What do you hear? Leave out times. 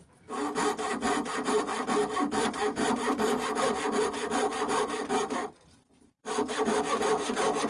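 Coping saw cutting through birch by hand.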